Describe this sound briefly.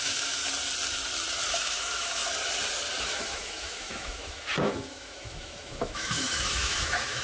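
Tomato sauce sizzling in a hot saucepan of toasted rice: a loud, steady hiss that slowly dies down, with a spoon knocking and scraping against the pan now and then.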